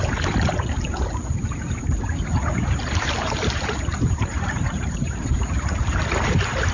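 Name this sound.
canoe paddle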